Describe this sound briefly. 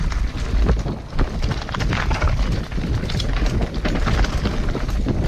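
Mountain bike riding fast down a rough forest trail, heard from a camera on the rider: loud, steady wind buffeting on the microphone and tyre noise, with frequent clicks and rattles from the bike jolting over stones and roots.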